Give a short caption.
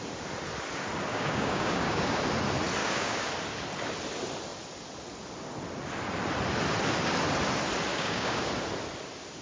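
Small waves breaking and washing up a sandy beach.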